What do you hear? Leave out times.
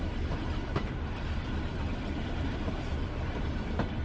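Class 205 'Thumper' diesel-electric multiple unit running along the line, its English Electric diesel engine giving a steady, rapidly pulsing low rumble. Occasional sharp clicks from the wheels on the track.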